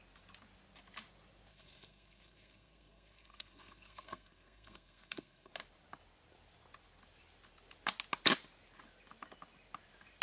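Empty plastic soda bottles clacking and knocking against each other as they are handled and tied together with string, in scattered clicks with a quick cluster of sharp clacks about eight seconds in and another about two seconds later.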